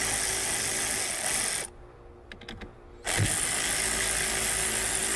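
Power ratchet spinning off 13 mm nuts from a truck's battery terminal bracket, running in two spells. It runs, stops a little over one and a half seconds in, gives a few light clicks, then starts again about three and a half seconds in and keeps running.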